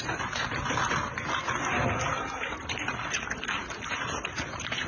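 Piglets licking and chewing an ice pop, a busy, irregular run of wet smacking and clicking mouth sounds.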